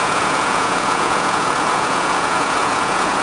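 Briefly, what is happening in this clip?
Hose-fed gas torch burning with a steady rushing noise, its blue flame heating a ring terminal on a 4-gauge battery cable to melt solder into it.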